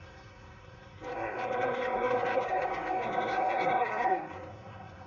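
CSX locomotive's multi-note air horn sounding one long blast of about three seconds as a grade-crossing warning, starting about half a second in and cutting off near the end.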